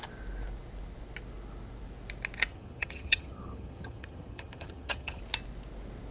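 A few sharp, irregular clicks of a Meike extension tube set and the 16-50 mm kit lens being twisted onto and locked into a Sony a6000's E-mount bayonet.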